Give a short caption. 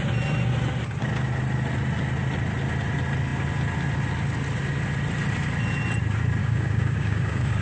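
Engine of a road vehicle running steadily while travelling along a road.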